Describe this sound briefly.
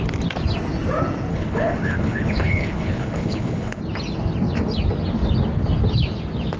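Small birds chirping and twittering all through, with short quick calls, a few of them rising and falling.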